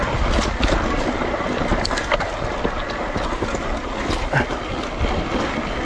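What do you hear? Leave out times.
Electric mountain bike being ridden over rough ground: steady rolling tyre noise and rattling of the bike.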